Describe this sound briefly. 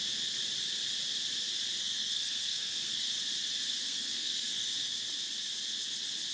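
Steady, high-pitched insect chorus that does not let up.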